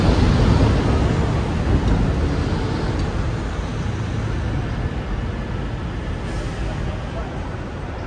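Heavy road traffic passing close by under a railway bridge: double-decker buses and a lorry, a deep rumble that fades gradually over several seconds.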